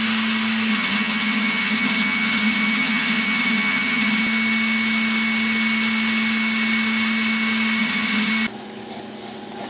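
KitchenAid stand mixer running steadily at speed, its beater whipping buttercream in the steel bowl, with an even motor whine. About eight and a half seconds in it cuts off abruptly to a much quieter background.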